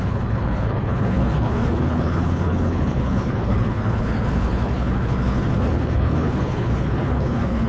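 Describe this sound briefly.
A Caterpillar C15 Acert twin-turbo diesel in a 2011 Peterbilt 389 running steadily on the road. A faint high turbo whistle rises and falls several times over the engine's rumble.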